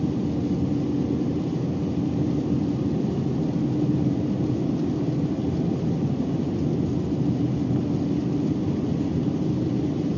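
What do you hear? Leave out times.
Steady low drone of a vehicle driving on a snow-covered road, engine and tyre noise heard from inside the cabin, with a constant hum underneath.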